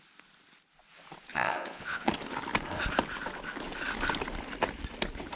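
Trek Fuel EX 9.8 29 full-suspension mountain bike riding a wet, rooty trail. The tyres make a steady rolling noise, with many sharp clicks and knocks from the drivetrain and frame over the roots. It starts after a quiet second or two.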